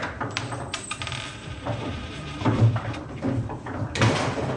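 Table football in play: the ball and the rod-mounted players clacking, with many quick clicks and knocks and a louder clatter about four seconds in.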